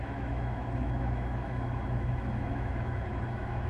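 Steady low hum with a faint hiss: room background noise, with no distinct sounds.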